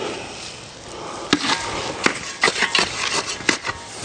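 Shovel digging and scooping dirt, with three sharp knocks of the blade and smaller scrapes and clicks between them.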